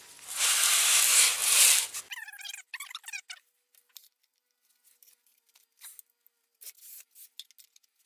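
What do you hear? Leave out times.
Workshop handling noises.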